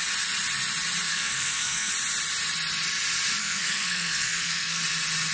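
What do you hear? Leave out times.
CNC plasma torch cutting a steel pipe turned in the machine's rotary chuck.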